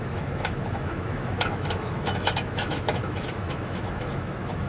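Irregular small clicks and taps as a wing nut and bracket are tightened by hand inside a recessed downlight can, over a steady low background hum. The clicks cluster a little past the middle.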